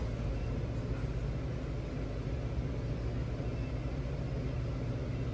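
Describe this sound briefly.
Inside a WMATA 7000-series Metro railcar at a station: a steady low rumble from the car's running equipment and ventilation.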